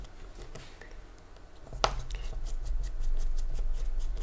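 Light clicks and ticks of a small precision screwdriver working tiny screws out of a Garmin Vivofit Jr's plastic back cover. There is one sharper click about two seconds in and a quicker run of ticks after it.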